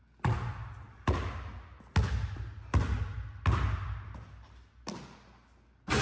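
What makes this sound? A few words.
basketball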